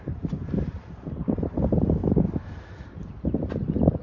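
Wind buffeting the microphone, rising and falling in uneven gusts, with a couple of faint clicks.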